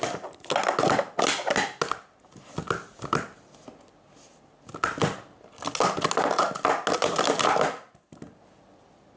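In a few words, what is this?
stacking cups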